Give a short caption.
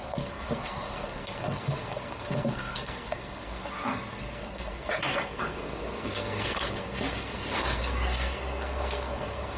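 Hands kneading pastry dough in a mixing bowl: irregular soft slaps, squelches and knocks against the bowl.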